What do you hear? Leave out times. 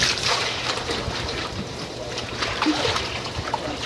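Water splashing and dripping as gloved hands lift handfuls of washed baby salad greens out of a rinse tote of water.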